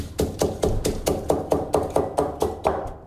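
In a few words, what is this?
mortar and pestle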